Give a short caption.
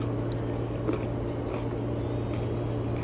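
A person chewing mouthfuls of spaghetti.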